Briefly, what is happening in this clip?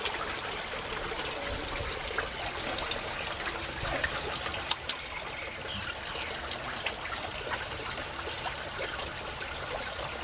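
Steady splashing and churning of water as a dense crowd of hungry red tilapia feed at the surface of a tarpaulin pond, with many small slaps and plops throughout.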